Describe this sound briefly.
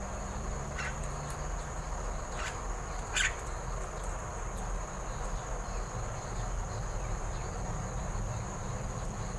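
Steady high-pitched insect trilling, typical of crickets, over a low background rumble, with a few short sharp chirps scattered through.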